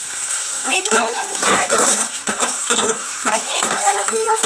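Metal ladle scraping and knocking against a kadhai about twice a second as vegetables are stirred and sizzle in hot oil.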